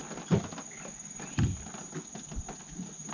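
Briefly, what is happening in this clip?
Steady high-pitched drone of insects in the riverside trees.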